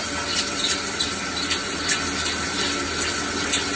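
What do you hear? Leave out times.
CNC lathe cutting the face of a spinning metal disc under a flood coolant jet: a steady hiss and splash of coolant over faint steady machine tones, with scattered sharp ticks of chips coming off the cut.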